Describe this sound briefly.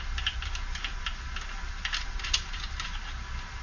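Light metallic clicks and taps of a connecting-rod bearing shell and rod cap being worked loose by gloved fingers in a BMW N55 engine block.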